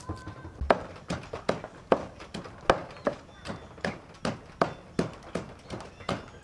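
Wooden pestle pounding garlic in a large wooden mortar: a steady run of dull knocks, about two and a half a second.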